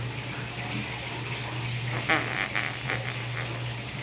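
Steady kitchen background noise: a low hum with running water. A little over two seconds in, a baby gives a short, squeaky squeal.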